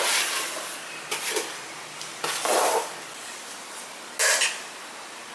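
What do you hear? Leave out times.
Scattered sharp clicks, taps and knocks of small hard objects being picked up and set down on a shelf, with soft rustling in between.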